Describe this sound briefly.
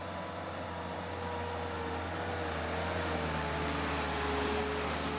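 Cargo trucks' diesel engines running as they pass close by one after another, the engine note slowly falling.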